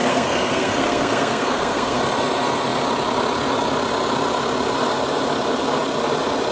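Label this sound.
pressure stove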